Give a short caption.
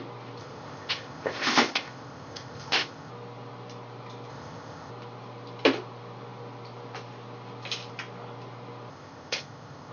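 Scattered short clicks and light knocks from handling foil pie tins and shaving cream.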